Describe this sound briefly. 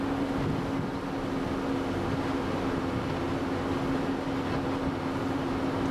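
Bus engine and road noise heard from inside the cabin: a steady drone with a held hum.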